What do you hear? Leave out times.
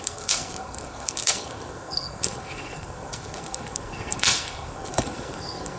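Dry wood cracking in sharp, irregular snaps.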